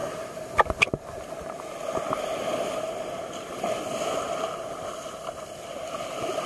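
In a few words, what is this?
waves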